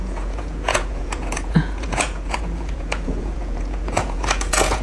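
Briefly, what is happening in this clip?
Irregular small plastic clicks and taps as the hard-drive bay cover is fitted back onto a ThinkPad X61 laptop's case.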